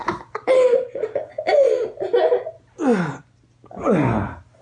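A man and a boy laughing and coughing in short bursts, with two long falling vocal cries about three and four seconds in.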